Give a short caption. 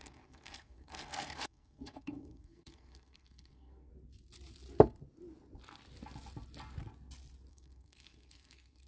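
Bursts of rustling, crinkling and tearing handling noise.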